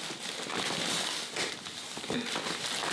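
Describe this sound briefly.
Rustling and crinkling of a fabric shopping trolley bag and the packaging inside as a hand rummages in it, with a few small sharp knocks.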